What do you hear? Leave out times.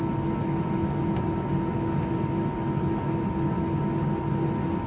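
Airbus A319 jet engines heard from inside the cabin while taxiing.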